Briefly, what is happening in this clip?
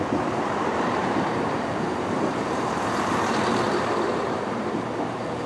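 Class 170 Turbostar diesel multiple unit running through the station, its engine and wheels on the rails growing louder as it passes.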